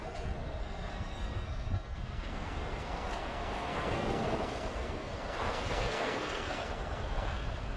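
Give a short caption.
Shallow ocean surf washing and swirling over sand close to a body-worn microphone: a steady rushing noise with a low rumble.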